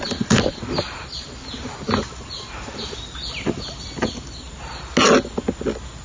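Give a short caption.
Kitchen knife dicing an onion by hand, the blade knocking irregularly on the cutting surface.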